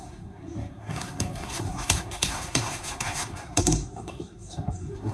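Wire balloon whisk stirring thickening pudding in a stainless steel pot: a quick run of light clicks and scrapes as the wires rub against the pot, with one louder knock nearly four seconds in. The pudding is being stirred constantly as it thickens so it won't catch on the bottom.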